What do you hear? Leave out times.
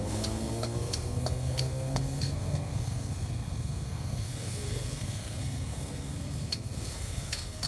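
A metal spatula scraping and clacking quickly against a wok as rice sizzles over a gas flame.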